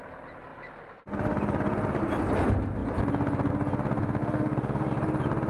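An Ursus C-330 tractor's two-cylinder diesel running loud and steady at full throttle, heard close from the driving seat, with a rapid, even firing beat. It comes in abruptly about a second in, after a quieter engine sound.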